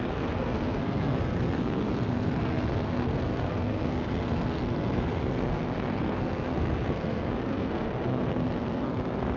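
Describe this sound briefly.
Motors and propellers of a remote-controlled FPV aircraft, heard from its onboard camera: a steady motor hum under a constant rush of propeller wash and wind.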